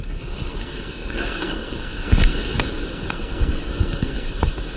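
Surf washing around the feet with a steady hiss, and two sharp knocks close to the microphone about two and a half seconds in.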